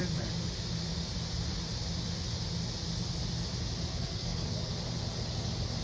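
Steady mechanical hum with a constant hiss over it. A short rising squeak comes right at the start.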